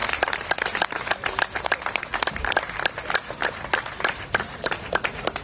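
Audience applauding, with many sharp individual claps standing out over the general clapping.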